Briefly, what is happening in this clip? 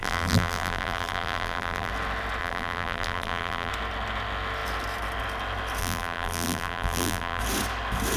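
Hand-held steel wire brush scrubbed back and forth over a small metal lathe part, scratching off paint that a stripper bath has softened.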